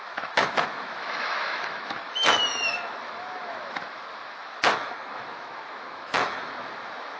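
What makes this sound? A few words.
fireworks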